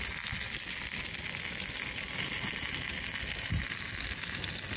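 Bacon frying in a camping pan on a Trangia stove: a faint, steady sizzling hiss, with one short dull knock about four seconds in.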